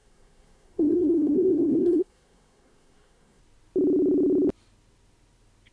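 Video-call app's outgoing ringing tone while the call connects: a steady beep of two notes sounded together, lasting just over a second, then about two seconds later a second, shorter beep that cuts off.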